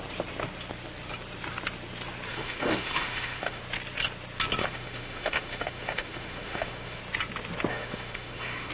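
Small objects being handled on a dresser top: an irregular scatter of light clicks, clinks and knocks, the sharpest about four and a half seconds in, over a steady low hum.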